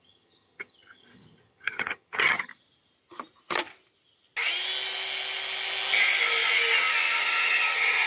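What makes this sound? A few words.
angle grinder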